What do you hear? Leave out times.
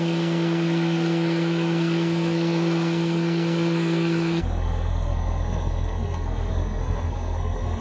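John Deere X495 lawn tractor engine running at a steady speed, an even drone that holds one pitch.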